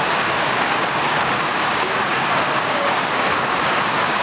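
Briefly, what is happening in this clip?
Heavy rain pouring down in a thunderstorm downpour, a steady loud hiss.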